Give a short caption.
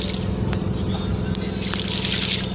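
Fishing boat's engine running steadily, with three short splashes of water over it.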